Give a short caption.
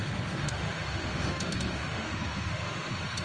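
Steady mechanical hum and hiss of a workshop, with a few faint high metallic clicks scattered through it.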